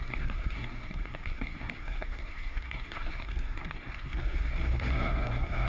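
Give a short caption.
A sled sliding fast over packed snow: a steady scraping hiss of the sled on the snow, with many small bumps and knocks as it runs over the uneven trail.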